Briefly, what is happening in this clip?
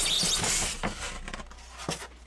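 Packaging being handled: plastic and cardboard rustling and rubbing in two bouts as items are taken from an airbrush kit box, with a few light knocks.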